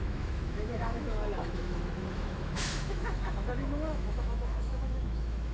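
Street noise: a steady low rumble under voices talking, with one short, sharp hiss about three seconds in.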